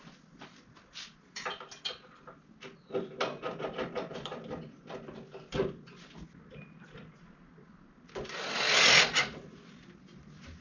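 Cordless drill running in one short burst of about a second near the end, after a few faint knocks and rattles from handling the cabinet hardware.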